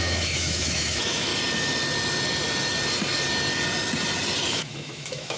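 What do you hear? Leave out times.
Pumpkin VC01 rechargeable handheld vacuum cleaner switched on, its motor whine rising quickly to a steady high pitch and running on with scattered clicks.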